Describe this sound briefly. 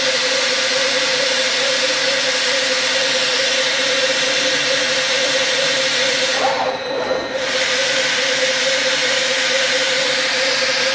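FEBA F600 single-knife lathe slitter running, its rotating circular knife and drives giving a steady hiss with a constant hum-like tone.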